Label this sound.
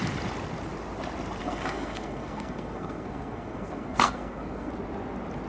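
dog splash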